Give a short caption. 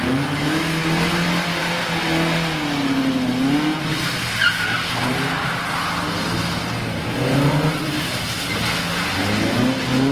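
A small roadster's engine is revved hard and eased off over and over.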